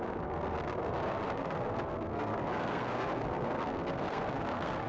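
Steady rushing of wind on the microphone mixed with water washing along the hull of a US Yachts US 22 sailboat under sail.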